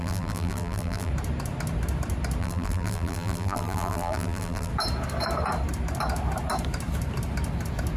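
Steritest peristaltic pump running with a steady low hum and fast, even ticking. A few sharp clicks and knocks of bottles and fittings being handled come in the middle.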